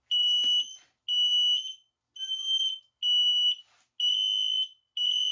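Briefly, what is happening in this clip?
Several XSENSE wireless interlinked photoelectric smoke alarms in alarm together, set off by smoke.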